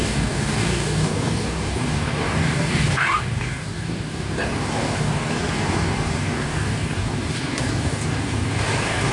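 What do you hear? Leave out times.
Steady low engine and road rumble from riding an open tuk-tuk through street traffic, with motorbikes and cars around.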